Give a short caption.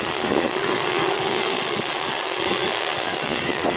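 Boeing 747-400F freighter's four jet engines running up for takeoff as it starts its takeoff roll.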